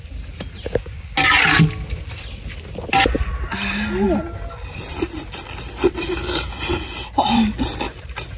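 Eating sounds: a short loud noisy burst about one and a half seconds in and a sharp click shortly after, then soft mouth sounds of chewing with a few brief murmured voice sounds, one near the end.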